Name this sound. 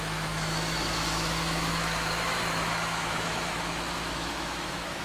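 military truck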